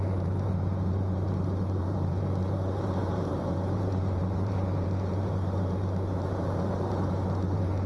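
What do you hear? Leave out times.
Cessna 208 Caravan's turboprop engine and propeller running steadily in flight, heard inside the cockpit: an even, unchanging drone with a strong low propeller hum.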